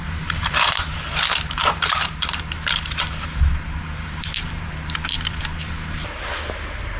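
Hand work on tools and materials: irregular clicks, crunches and scrapes, most of them in the first half. A steady low hum underneath stops about six seconds in.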